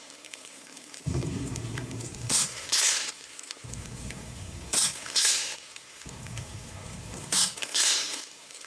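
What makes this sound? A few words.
air rifle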